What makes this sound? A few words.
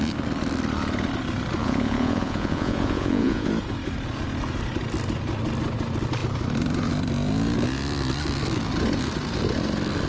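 dirt bike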